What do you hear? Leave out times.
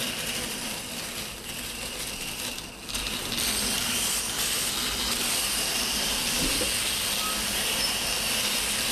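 Several wind-up capsule Plarail Thomas toy trains running around a plastic track: a steady mechanical whir from their clockwork motors and wheels. A few sharp clicks come just before it, as they are set on the track.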